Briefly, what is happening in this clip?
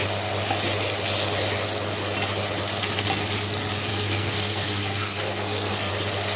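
Green beans, onion and freshly added sliced carrots sizzling steadily in hot oil in a nonstick wok as they are stir-fried with a wooden spatula. A steady low hum runs underneath.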